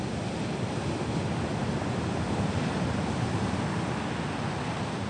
Soundscapes > Nature
Ambiance Ocean Praia dos Moinhos Loop Stereo 01
Ocean - Close/Medium Recording - Loop Recorded at Praia dos Moinhos, São Miguel. Gear: Sony PCM D100.
ambience, azores, beach, coastal, environmental, fieldrecording, foam, loop, marine, natural, nature, ocean, portugal, praiadosmoinhos, relaxation, sand, saomiguel, sea, seaside, shore, soundscape, stereo, surf, water, waves, wind